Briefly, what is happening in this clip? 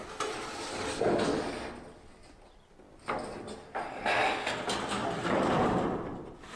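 Corrugated steel roofing sheet being slid, lifted and handled over wooden purlins: the thin metal scrapes and rattles in a series of irregular knocks.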